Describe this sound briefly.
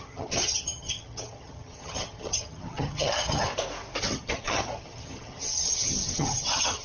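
Carpet fitting by hand: irregular knocks, taps and scraping of tools and carpet as it is worked into the edge at the base of a wardrobe.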